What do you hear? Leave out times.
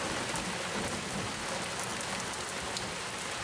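Thunderstorm: heavy rain falling steadily, with deep thunder rumbling on and off.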